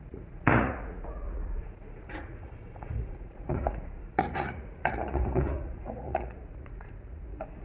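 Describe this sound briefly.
A metal spoon stirring thin buttermilk curry in a clay pot, clinking and knocking against the pot's sides in irregular strokes.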